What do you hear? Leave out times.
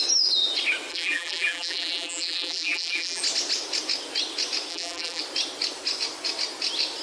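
Birds singing.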